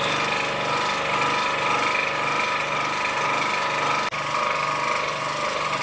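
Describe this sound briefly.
Old scroll saw running with a pinless blade, cutting through MDF: a steady, rapid reciprocating chatter over the motor's hum, with the cutting note shifting as the work is fed and turned.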